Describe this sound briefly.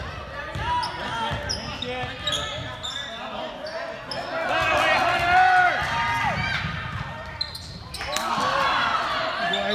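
Basketball game on a hardwood gym floor: the ball dribbling and bouncing, sneakers squeaking, and indistinct voices of players and spectators echoing in the hall.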